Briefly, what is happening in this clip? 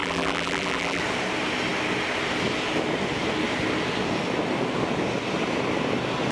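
Four Lotarev D-18T turbofans of an Antonov An-124 taxiing past.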